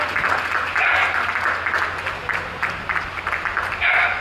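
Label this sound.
applause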